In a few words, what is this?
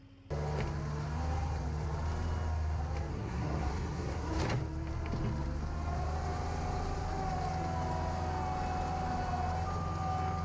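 track loader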